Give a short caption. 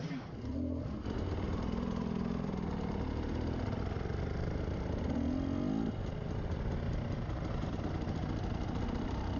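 Husqvarna enduro dirt bike engine revving, its pitch rising and falling over and over with the throttle.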